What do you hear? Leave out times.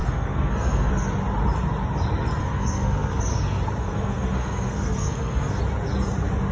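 Steady low rumble of road traffic.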